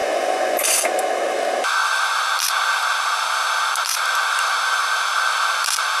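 MIG welder (Hitbox SYN-MIG200PRO) stitch-welding thin sheet metal: four short bursts of the arc, each a fraction of a second, over a faint steady hiss. The welds are laid in separate spots so the thin workpiece can cool between them.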